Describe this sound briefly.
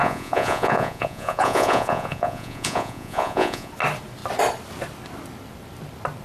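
Light metallic clinks, taps and scrapes as an aluminium cylinder head is worked down over its studs onto a two-stroke cylinder.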